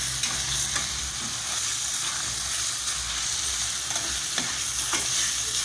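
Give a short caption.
Chicken pieces sizzling in hot oil in a stainless steel frying pan while a metal spatula stirs them, scraping and clicking against the pan again and again.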